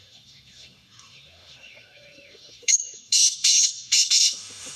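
Black francolin calling: one short note about three seconds in, then four loud, harsh rasping notes in quick succession.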